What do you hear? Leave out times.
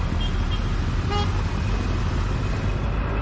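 Motorcycle and car traffic running steadily in stop-and-go city riding, with short vehicle horn toots sounding several times.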